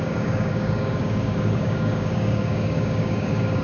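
Large farm tractor's diesel engine running at a steady speed, a deep even hum with a thin steady whine above it.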